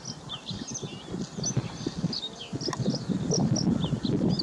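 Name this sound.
birds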